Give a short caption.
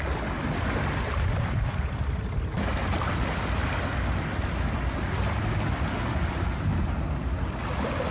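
Small waves washing up and draining back over sand at the water's edge, a steady hiss with a few swells.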